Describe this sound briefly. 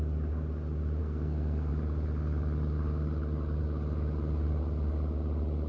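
Steady low engine drone holding one unchanging pitch.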